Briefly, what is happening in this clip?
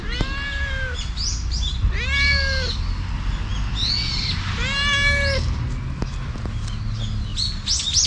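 Stray domestic cat meowing again and again, about seven short rising-and-falling meows spread through.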